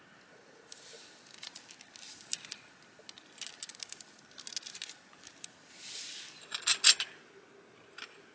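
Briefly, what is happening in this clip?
Handling noises: scattered clicks and clinks of small stones and hard pieces.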